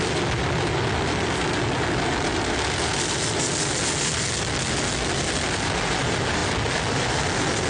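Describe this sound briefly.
Proton-M rocket's first-stage engines firing, heard from a distance as a steady, even roar while the rocket flies off course and falls.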